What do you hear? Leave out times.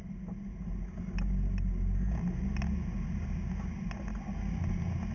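Off-road rig's engine running at crawling speed.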